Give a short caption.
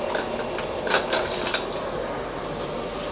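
Sliced onions frying in hot mustard oil in an aluminium pressure cooker, a steady sizzle.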